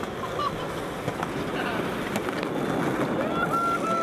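Several people yelling and cheering over skateboard wheels rolling on concrete, with one long high-pitched cry near the end.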